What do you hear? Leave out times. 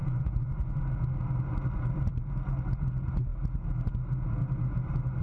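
Steady wind rush on a handlebar-mounted action camera's microphone as a road bike rides at about 20–24 mph, a constant low rumble.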